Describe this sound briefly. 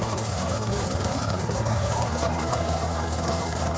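Cessna 182S single-engine airplane's six-cylinder piston engine and propeller droning steadily.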